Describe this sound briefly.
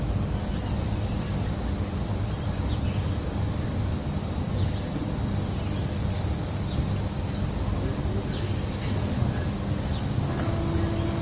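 A steady, high-pitched insect trill runs throughout.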